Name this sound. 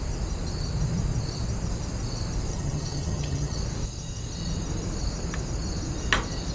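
insect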